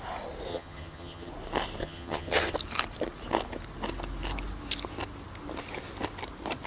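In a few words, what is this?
chewing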